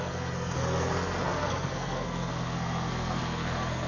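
Swaraj 744 FE tractor's three-cylinder diesel engine running steadily as the tractor moves.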